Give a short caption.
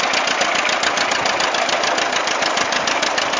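1939 John Deere Model B tractor's two-cylinder engine running at low speed with an even popping exhaust beat while the tractor is driven, steady throughout with a few louder knocks.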